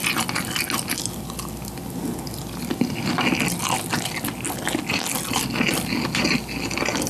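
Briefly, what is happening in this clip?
Close-miked chewing and wet mouth sounds of someone eating rice and pollock roe (myeongnan), with many short sharp clicks and smacks throughout.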